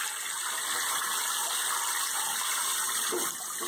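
Kitchen sink faucet running steadily, its stream pouring into a sink full of bathwater.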